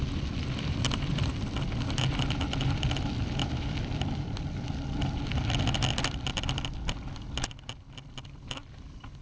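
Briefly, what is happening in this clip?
Bicycle ride heard through the action camera's own microphone on the bike: a steady rumble of tyres and frame on a rough, puddled dirt track, with many sharp rattling clicks from bumps.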